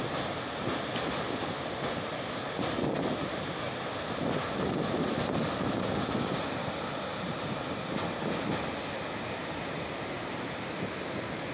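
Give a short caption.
Steady rushing roar of the Gullfoss waterfall heard close up.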